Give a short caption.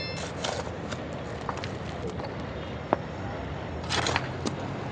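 Construction-site noise: a few sharp metallic clinks.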